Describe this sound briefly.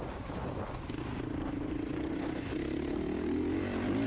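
Off-road motorcycle engine at race pace, heard from the rider's helmet camera, revving up and down as it climbs through the gears.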